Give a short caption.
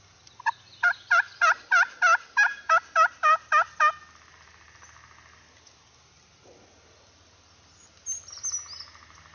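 Turkey yelping.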